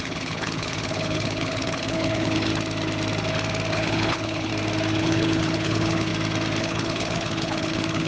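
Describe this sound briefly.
Several small vintage stationary engines running together in a steady mechanical clatter.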